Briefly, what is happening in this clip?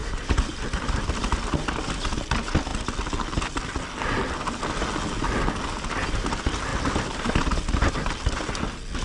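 Mountain bike rolling fast down rocky singletrack: the tyres crunch over dirt and stones and the bike rattles, with steady wind rumble on the microphone.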